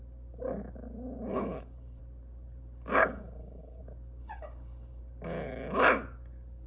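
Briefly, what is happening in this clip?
Maltese puppy growling and giving short barks.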